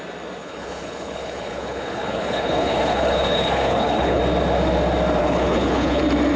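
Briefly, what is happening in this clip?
Long Island Rail Road diesel commuter train at a station.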